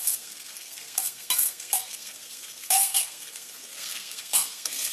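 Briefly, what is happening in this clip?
Potato pieces tipped into a sizzling iron kadhai of frying spice masala and stirred in with a steel ladle. Sharp metal clinks and scrapes of the ladle and a steel bowl against the pan come several times over the steady sizzle.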